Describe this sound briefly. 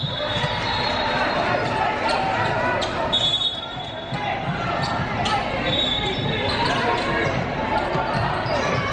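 Live basketball game sound in a large echoing gym: a ball bouncing on the hardwood court.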